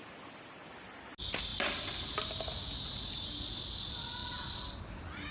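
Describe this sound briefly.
Slingshot shots.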